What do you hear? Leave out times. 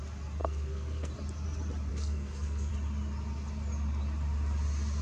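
A steady low rumble of an engine running nearby.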